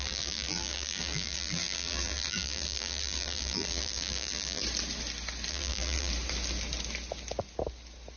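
Egg-dipped bread slices frying in hot oil in a stainless steel pan, sizzling steadily, with a metal fork clicking and scraping against the pan as the pieces are turned. The sizzle fades out near the end.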